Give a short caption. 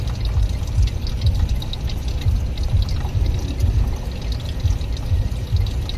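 Engine coolant draining from a 2003 Toyota Camry's opened radiator petcock, a steady stream of liquid pouring and splashing, over a steady low rumble.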